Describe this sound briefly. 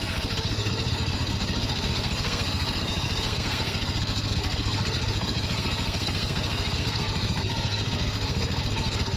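Homemade circular saw bench running steadily, its blade ripping waru (sea hibiscus) boards into battens, a continuous loud drone of the spinning blade and its drive.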